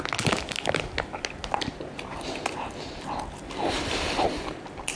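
A person eating a croissant held in its plastic wrapper. A quick run of crisp crackles and clicks in the first two seconds gives way to softer chewing. The outer pastry is a little hard.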